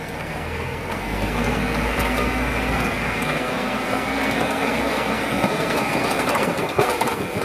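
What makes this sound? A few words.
vehicle engine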